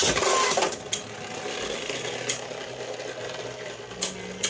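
Beyblade Burst spinning tops launched into a clear plastic stadium: a loud whoosh as they land about a third of half a second in, then a steady whirr of the tops spinning on the stadium floor, broken by sharp clicks as they clash, more often near the end.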